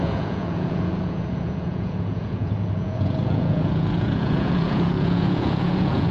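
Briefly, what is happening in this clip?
Road traffic passing close by: vehicle engines and tyres running continuously.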